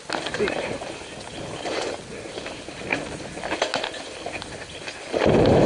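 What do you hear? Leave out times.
Mountain bike ridden along a wooded dirt singletrack.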